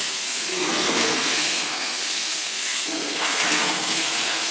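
Water spraying from a newly fitted drinking-fountain outlet, a steady even hiss.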